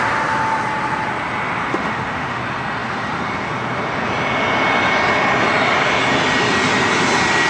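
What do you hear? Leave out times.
Jet airliners with gear down on approach passing low overhead: a steady loud jet engine noise with high whining fan tones.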